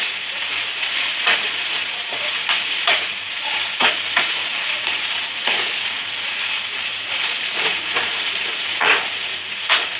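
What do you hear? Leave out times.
Soya-chunk mash sizzling in a nonstick wok as a wooden spatula stirs it.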